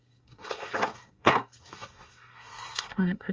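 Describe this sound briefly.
Paper and card being handled on a craft table: a run of short, irregular rustles, crinkles and taps as sheets and cut pieces are picked up and moved, over a faint steady low hum.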